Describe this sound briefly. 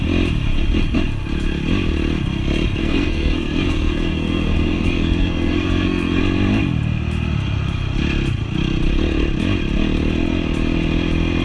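Honda CRF off-road motorcycle engine running as it is ridden, its pitch rising and falling with the throttle, with scattered knocks and rattles from the bike.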